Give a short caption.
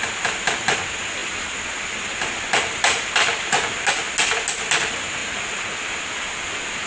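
A hammer driving nails into bamboo roof framing.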